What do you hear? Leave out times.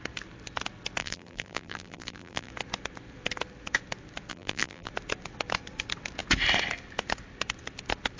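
Sheet of printer paper being folded and creased by hand: irregular crackling and clicking.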